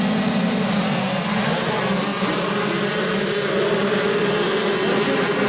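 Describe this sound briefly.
Motocross dirt bike engines running and revving together, a steady din whose pitch keeps rising and falling.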